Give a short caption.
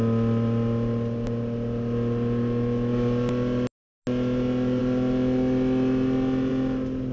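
BMW race car's engine heard from inside the cockpit, pulling hard under load with the revs climbing steadily as the car accelerates down the track.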